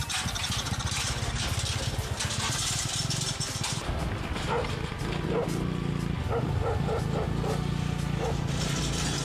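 Motorcycle engine of a homemade three-wheeler running as it drives along a dirt track. From about halfway, a dog barks repeatedly, several short barks in quick succession.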